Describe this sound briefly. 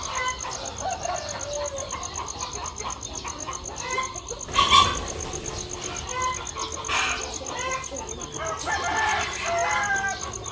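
A flock of hens and roosters clucking and calling on and off while they peck at feed, with a rooster crowing.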